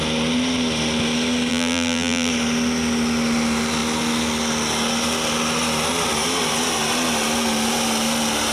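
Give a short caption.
Pro Stock pulling tractor's diesel engine running flat out through a pull.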